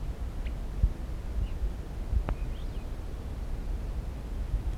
Soundscapes > Nature
Birdsong at Lake Clark National Park
Alaska, Bird, Thursh